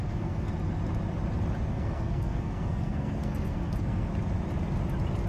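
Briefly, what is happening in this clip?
Semi truck's diesel engine running under way, heard from inside the cab as a steady low drone with road noise.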